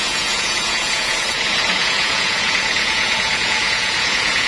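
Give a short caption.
A sawmill band saw cutting lengthwise through a teak log. The machine runs on steadily as the blade feeds through the wood, with a constant high hiss above the motor noise.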